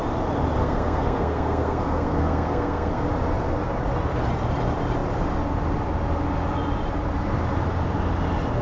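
Hero Xtreme 125R's single-cylinder engine running steadily at cruising speed, with wind rushing past the rider.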